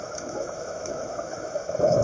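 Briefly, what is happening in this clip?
Scuba diver breathing through a regulator underwater.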